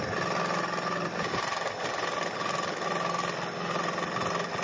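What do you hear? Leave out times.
Wood lathe spinning a burl wood and epoxy blank while a hand-held turning tool cuts into it.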